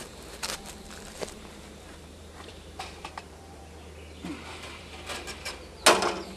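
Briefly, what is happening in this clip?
A steel rebar twist stick being turned in the brace wire of a wooden H-brace fence: scattered knocks and scrapes.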